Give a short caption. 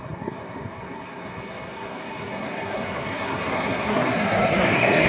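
Koleje Dolnośląskie electric multiple unit passing along a station platform.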